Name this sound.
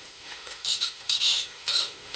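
cooking pan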